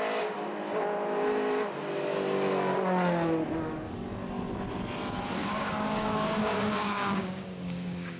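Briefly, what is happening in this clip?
1961 Volvo 122S rally car's four-cylinder engine revving hard as it drives past at speed. The pitch climbs through each gear and drops at every shift, several times over.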